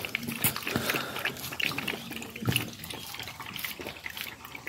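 Several puppies lapping milk from a steel bowl: faint, irregular wet clicks.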